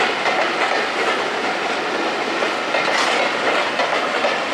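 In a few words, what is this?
train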